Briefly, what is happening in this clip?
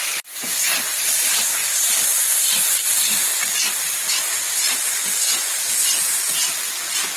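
Beef and carrot strips sizzling hard in hot oil in a kazan over a fire, with a metal ladle scraping as they are stirred: the carrots frying into the zirvak for plov.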